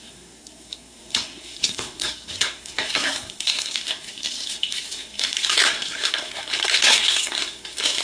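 Plastic packaging of deli slices being opened by hand, crinkling and crackling as it is pulled apart. The rustling starts after a single sharp tap about one and a half seconds in, and grows busier and louder toward the end.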